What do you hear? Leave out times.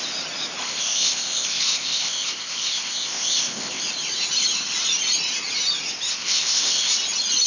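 A flock of cockatoos screeching without a break, many harsh calls overlapping into one continuous din.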